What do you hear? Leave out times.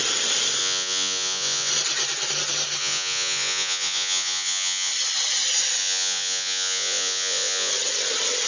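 Pulling tractor's engine running hard under load while pulling the sled down the track.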